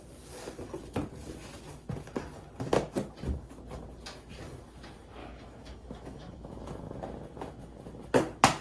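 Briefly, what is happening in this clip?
Scattered light knocks and clatters in a small room.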